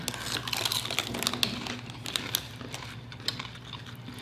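Crunchy tortilla chips and hot fries being bitten and chewed close to the microphone: a sharp crunch right at the start, then irregular crisp crackling.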